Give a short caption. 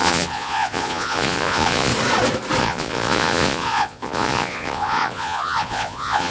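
Woven plastic feed sacks rustling and crinkling as they are pulled and pushed into place against a cage, over a quick, steady run of short calls from caged poultry.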